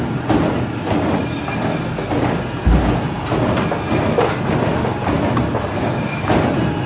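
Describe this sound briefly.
Automatic frozen-meat cutting machine running.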